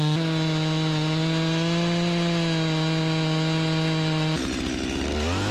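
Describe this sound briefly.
Two-stroke chainsaws running at full throttle, ripping a white pine log lengthwise.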